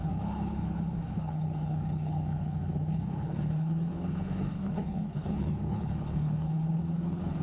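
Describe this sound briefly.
Motorcycle engine running at road speed, its pitch dropping and climbing again several times as the speed changes.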